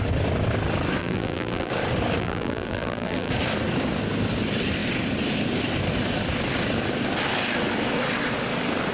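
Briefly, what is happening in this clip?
Medical helicopter hovering low and setting down on a grass field, its turbine and main rotor running steadily.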